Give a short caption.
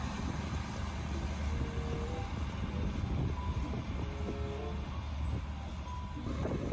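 Farm tractor's engine running steadily as the tractor drives across the field, with a steady low rumble throughout.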